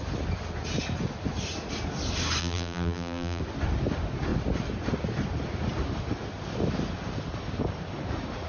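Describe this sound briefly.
Freight train of autorack cars rolling past: a steady rumble with frequent wheel clicks over the rail joints.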